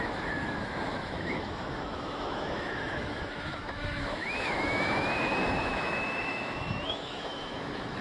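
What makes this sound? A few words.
surf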